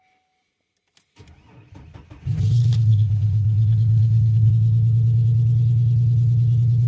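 A 2002 Oldsmobile Bravada's 4.2-litre Vortec straight-six being cold-started. The starter cranks for about a second, the engine catches about two and a half seconds in, and it then runs on at a steady idle.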